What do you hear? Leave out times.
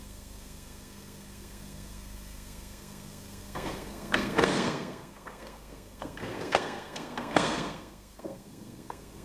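A faint steady hum.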